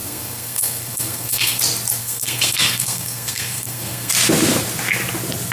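Haircutting scissors snipping through a section of hair held between the fingers: a run of faint, quick snips spread over a few seconds, with a few more near the end.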